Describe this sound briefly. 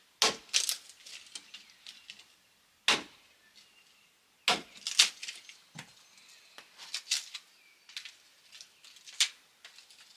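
Hatchet splitting kindling on a wooden chopping block: a dozen or so sharp chops and cracks of splitting wood at irregular intervals, with lighter clatter of sticks falling and being handled between them.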